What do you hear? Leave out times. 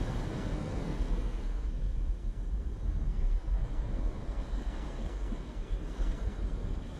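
Ocean surf breaking and washing up a sandy beach, swelling and easing as each wave comes in, with wind buffeting the microphone in a steady low rumble.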